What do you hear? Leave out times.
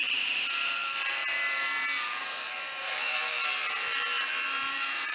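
Table saw running with a steady whine, ripping a narrow 12 mm strip off a wooden board.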